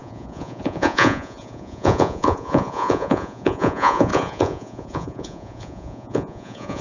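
Irregular metal clanks and knocks of a stainless steel mixing bowl and beater being handled on a KitchenAid stand mixer, as the bowl is worked loose from the mixer's bowl-lift arm.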